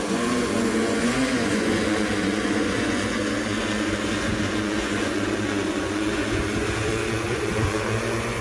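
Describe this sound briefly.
Multirotor agricultural spray drone's propellers humming as it flies off along its planned route.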